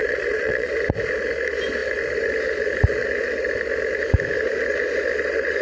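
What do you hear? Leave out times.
Steady wind rush over a handlebar-mounted microphone with tyre noise from a 22-inch-wheeled drop-bar bicycle riding on asphalt.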